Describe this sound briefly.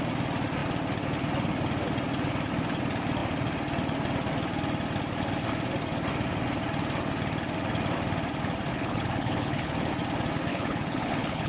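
Small engine of borehole well-drilling equipment running steadily at an even speed.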